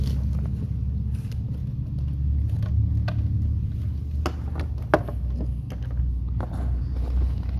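Steady low hum with a few scattered small clicks and taps; the sharpest, loudest click comes about five seconds in.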